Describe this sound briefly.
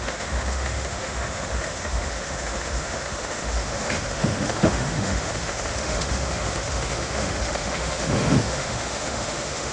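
Frog-and-eggplant stew simmering in a steel wok: a steady bubbling and crackling of the sauce, with a few short low pops.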